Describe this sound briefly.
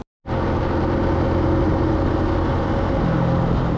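Motorbike engine running steadily while riding, with road noise.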